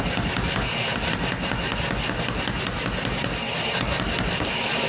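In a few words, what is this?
power hammer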